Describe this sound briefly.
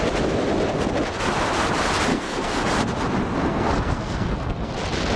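Loud, steady wind rushing over a front-seat camera's microphone as a Kingda Ka train, a hydraulically launched roller coaster, speeds off the launch track and up its vertical tower.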